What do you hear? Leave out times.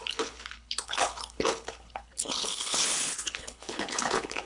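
Close-miked biting and chewing of fresh white strawberries: wet, crunchy mouth sounds in quick irregular strokes.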